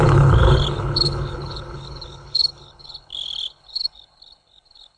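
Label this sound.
lion and crickets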